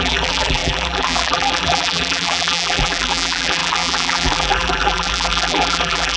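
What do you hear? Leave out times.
Palm nut extract poured from aluminium bowls through a metal strainer into a cooking pot, a steady liquid pour with scattered small metallic clinks.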